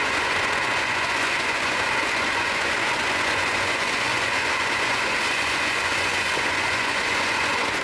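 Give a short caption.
Black Cat Summer Rain firework fountain spraying sparks with a steady loud hiss.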